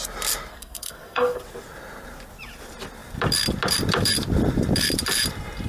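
Socket ratchet clicking in quick runs as a bolt is turned, after a few separate metal clicks and taps. The ratcheting starts about halfway through and goes on to the end.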